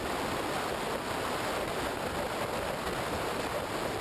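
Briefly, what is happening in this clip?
Opel Speedster at track speed: loud wind noise rushing over the microphone, with the car's engine and road noise underneath.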